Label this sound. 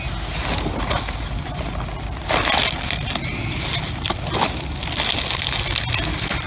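leaf rustling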